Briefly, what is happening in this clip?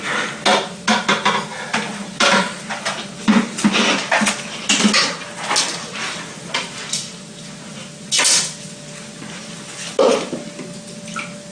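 Irregular knocks and rattles of hard plastic pet feeders and scattered dry dog kibble being handled.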